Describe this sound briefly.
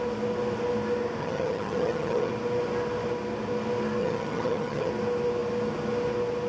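Cable car power house drive machinery running: electric drive motors, gearboxes and cable winding sheaves give a constant mechanical hum with a clear steady tone, under a lower drone that swells and fades.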